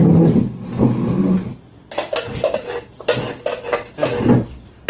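Kitchen utensils knocking and scraping against a pot and dishes while gelatin is being made. A busy scrape fills the first second and a half, then about two seconds in comes a run of sharp clinks, some ringing briefly.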